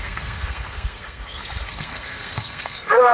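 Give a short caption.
American hunting hounds baying on a wild boar hunt.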